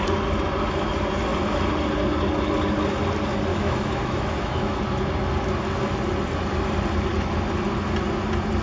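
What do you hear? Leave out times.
Diesel engines of a large container ship and its escorting harbour tug passing close by.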